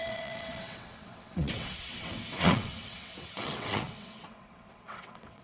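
Monorail car at a station stop: a chime tone dies away about a second in, then the sliding doors close with a burst of hiss and three dull thuds.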